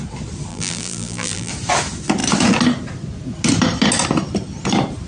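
Handling noises at a drip coffee maker: a short rustling clatter, then a few sharp plastic clicks and knocks, the last about four and a half seconds in.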